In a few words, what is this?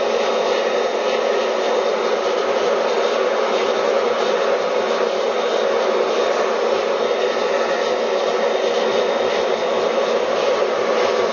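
hair dryer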